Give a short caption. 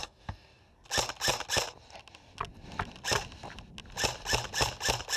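Airsoft electric rifle firing about a dozen single shots, each a sharp crack, in uneven groups of one to five.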